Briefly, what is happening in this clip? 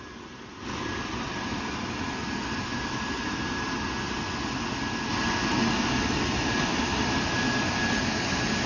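Automatic garbage-bag-roll shrink-wrapping machine running with a steady mechanical hum and a thin steady high tone.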